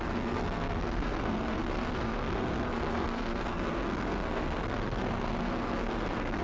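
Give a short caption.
Steady road and engine noise of a car driving at highway speed, picked up inside the cabin by a dashcam, with a faint low hum and no change in level.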